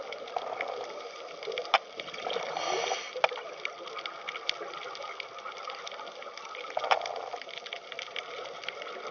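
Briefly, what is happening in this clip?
Underwater water noise with continual bubbling and fine crackle.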